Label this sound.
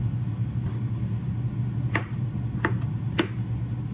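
knife chopping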